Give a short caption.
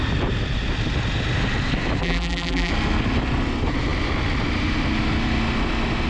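KTM 890 Adventure's parallel-twin engine running under way, its pitch rising and dropping again several times as it pulls through the gears, with wind rushing over the microphone.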